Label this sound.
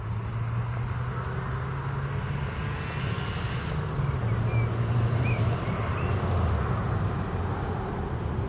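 road traffic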